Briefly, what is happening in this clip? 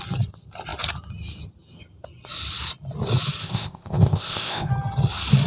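Knife blade shaving a dry pure cement round.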